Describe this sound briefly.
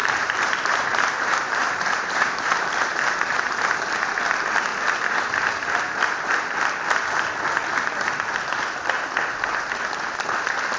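Audience applauding with dense, steady clapping.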